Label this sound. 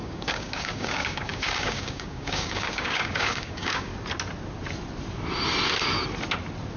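keyboard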